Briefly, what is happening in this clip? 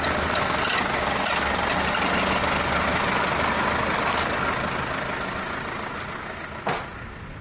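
An old four-wheel-drive truck's engine running, with scattered sharp clicks over it.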